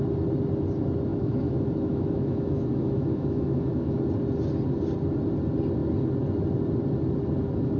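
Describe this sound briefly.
Boeing 737-700's CFM56-7 turbofan engines and airflow heard inside the cabin in flight.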